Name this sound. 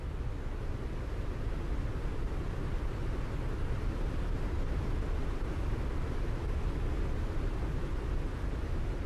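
rumble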